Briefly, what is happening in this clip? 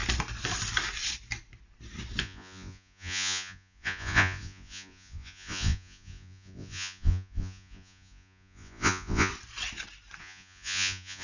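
Red cardstock being folded and its creases rubbed down with a bone folder: irregular scraping strokes of the folder over the card and rustling of the card as it is handled, with a few sharper knocks.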